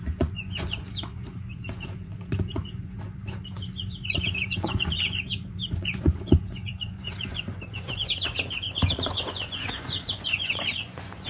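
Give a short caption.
Two-week-old chicks peeping: repeated runs of quick, high chirps, with scattered light clicks and scratches, over a steady low hum.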